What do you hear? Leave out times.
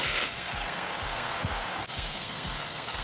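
Water spraying from a garden hose spray nozzle onto potted plants and their soil: a steady hiss that swells and fades as the spray moves from pot to pot.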